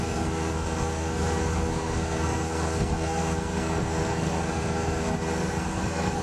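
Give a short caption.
Mercury outboard motor running steadily at high speed, driving a fishing boat, with the rush of the hull and wake.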